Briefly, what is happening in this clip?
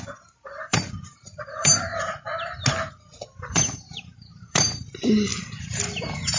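Chickens in a farmyard, with small bird chirps.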